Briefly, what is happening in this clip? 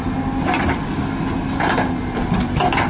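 JCB 3DX backhoe loader's diesel engine running steadily under load while the backhoe digs.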